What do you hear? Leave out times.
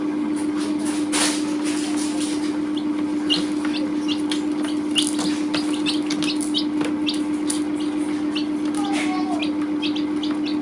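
Domestic chicks in a plastic basin: many light ticks of beaks pecking at the plastic floor and a few short peeps, over a steady low hum.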